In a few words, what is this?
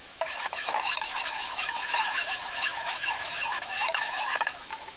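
spoon and pan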